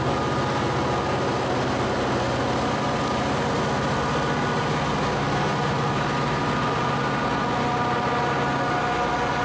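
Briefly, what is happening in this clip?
Norfolk Southern EMD SD40-2 diesel locomotives, 16-cylinder two-stroke engines, running at full throttle in notch 8 while pulling a freight train. A loud, steady engine drone with a set of steady tones over it.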